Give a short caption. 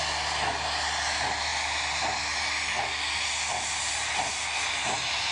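NSW C36-class steam locomotive 3642 blowing off steam: a loud, steady rushing hiss.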